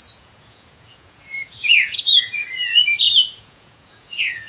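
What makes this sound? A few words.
songbird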